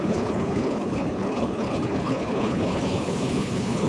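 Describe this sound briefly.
Train wheels rolling on track: a steady rumbling rattle of wagons running on rails.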